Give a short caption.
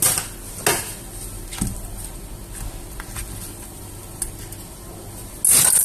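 Whole leeks being set into a stainless steel pot of broth, with several sharp knocks and clinks against the pot.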